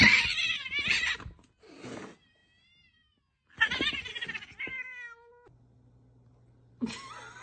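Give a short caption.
Domestic cats yowling and meowing in a string of separate wavering calls.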